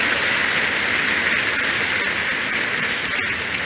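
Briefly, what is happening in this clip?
A large congregation applauding together as praise.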